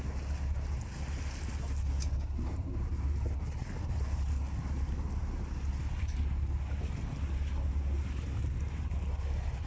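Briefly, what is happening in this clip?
Wind buffeting the microphone in gusts, a heavy low rumble that rises and falls, over the running of a small workboat and water washing against the hull. A few faint light ticks come through.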